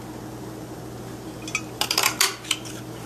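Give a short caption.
Large handheld oval craft punch pressed down through white paper.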